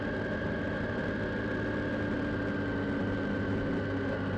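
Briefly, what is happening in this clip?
Triumph Sprint's three-cylinder engine running steadily at cruising speed.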